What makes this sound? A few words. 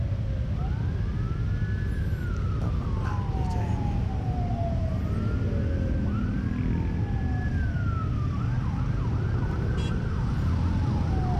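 siren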